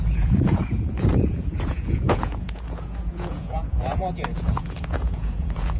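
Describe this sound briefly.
Footsteps crunching on loose gravel, irregular and close, over a steady low hum.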